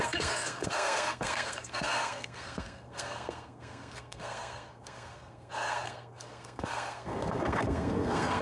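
An axe striking brickwork: sharp blows with bricks crunching and clattering. Then quick, heavy breathing, about two breaths a second, followed by louder scuffs and knocks near the end.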